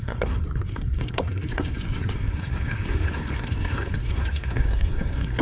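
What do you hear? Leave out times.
Liquid pouring and trickling in spells while a small gasoline water pump is being readied, with scattered knocks and clicks from handling the pump. The pump's engine is not running.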